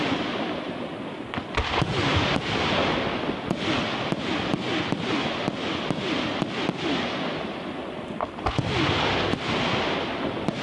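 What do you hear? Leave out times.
Aerial firework shells bursting in rapid succession.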